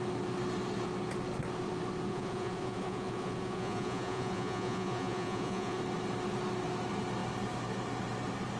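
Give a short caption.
T-fal air fryer running while it cooks: a steady fan hum with a held tone.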